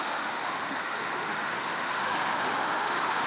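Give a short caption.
Strong wind over choppy, whitecapped water, with waves breaking: a steady rushing noise that swells and eases in gusts.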